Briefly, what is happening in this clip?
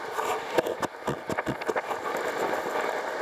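Blizzard wind rushing and gusting, rising and falling in strength, with scattered crackles and ticks throughout.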